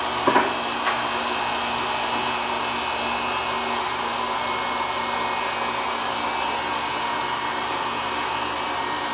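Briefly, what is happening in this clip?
Electric chum grinder running steadily as it grinds frozen fish into chum.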